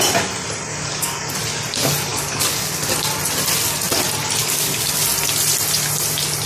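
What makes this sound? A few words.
frying food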